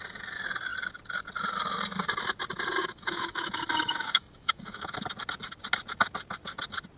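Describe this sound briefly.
Handsaw cutting across a pallet-wood board.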